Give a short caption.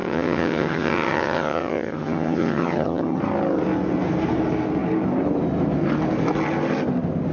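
A pack of Stadium Super Trucks' race engines revving as they run together on a street circuit, the pitch rising and dropping with each gear change and throttle lift.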